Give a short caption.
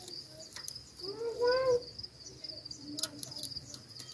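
Chukar partridge calling.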